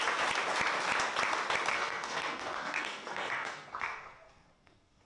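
Small audience clapping steadily, then dying away about four seconds in.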